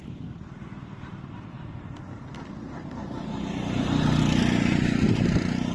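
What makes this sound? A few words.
inline skates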